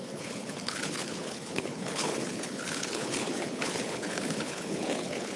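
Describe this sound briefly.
Roller skate wheels rolling over rough asphalt: a steady, grainy rumble with a few small clicks.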